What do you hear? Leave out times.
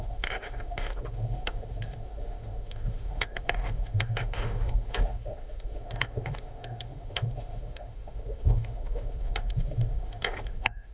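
Shallow seawater heard with the microphone underwater: a steady low rumble of moving water with scattered clicks and crackles.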